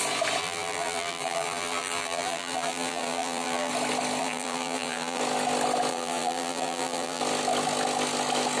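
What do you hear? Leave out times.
Nescafé Dolce Gusto capsule machine brewing normally.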